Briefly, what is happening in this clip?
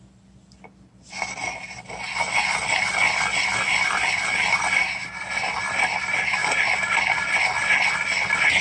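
Hand-held stone grinding wet red ochre paste against a flat stone slab.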